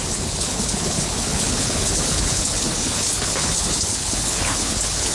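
Monsoon rain falling steadily on forest foliage: an even hiss, with single drops striking now and then.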